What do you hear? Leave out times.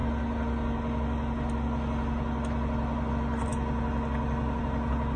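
Steady hum of a car idling, heard from inside the cabin, with a low rumble and a few steady droning tones.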